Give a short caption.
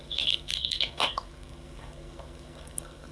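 Test leads and crocodile clips being handled on a workbench.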